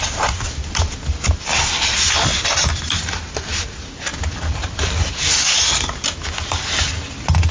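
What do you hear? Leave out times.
Sheets of printed memo paper being handled and flipped through: repeated irregular rustles and slides of paper against paper, with light taps of the stack on the table.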